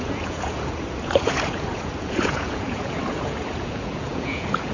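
Shallow rocky creek running: a steady rush of flowing water, with two brief sharper sounds about one and a half and two and a half seconds in.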